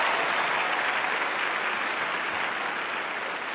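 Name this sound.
audience applause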